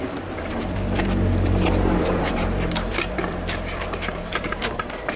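Fingers mixing and squeezing curry-soaked rice on a plate, with wet sticky clicks and squishes, one sharp click near the end. A low rumble swells in about a second in and fades out around four seconds in.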